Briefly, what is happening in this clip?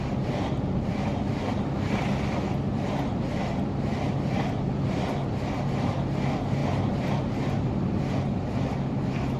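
A car driving steadily along an open road, heard from inside the cabin: a constant low engine hum under road and wind noise.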